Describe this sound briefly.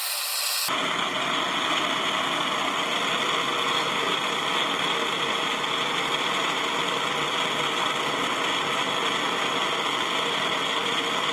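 Handheld butane canister torch burning with a steady hiss as its flame heats a branding iron.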